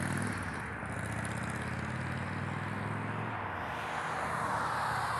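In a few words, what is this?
freight train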